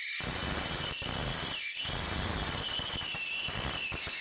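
High-voltage arc drawn in open air from a Fujitsu CRT monitor's flyback transformer: a loud, continuous tearing, ripping crackle, breaking off briefly about two seconds in and again near the end.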